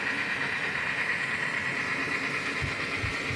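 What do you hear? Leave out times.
N scale model train running on track: an Atlas GP39-RN diesel locomotive pulling passenger cars, with a steady whir from its small motor, gearing and wheels on the rails.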